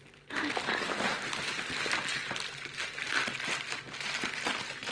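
Plastic bubble wrap crinkling and rustling as it is handled and pulled open. It starts about half a second in and carries on as a run of small crackles.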